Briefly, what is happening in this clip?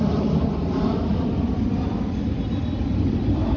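Jet airliner engines at climb thrust passing overhead.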